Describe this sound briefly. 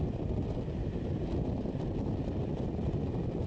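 Passenger train running on the track, heard from an open carriage window: a steady rumble of wheels on the rails, with a faint steady high whine above it.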